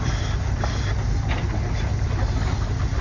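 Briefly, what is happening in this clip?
Chewing and the small clicks and crackles of crab shell being bitten and picked apart, over a steady low rumble.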